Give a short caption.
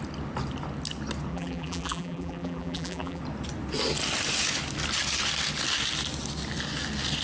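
Close-miked eating.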